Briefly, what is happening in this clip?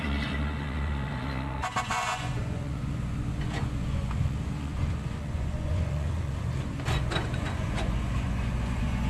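Diesel engine of a loaded Hino dump truck running hard under load as it pulls away along a dirt track.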